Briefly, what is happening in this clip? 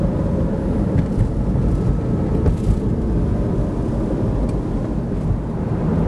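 A car driving along a road, heard from inside.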